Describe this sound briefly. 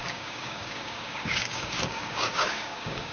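A large kitchen knife cutting raw chicken on a wooden cutting board.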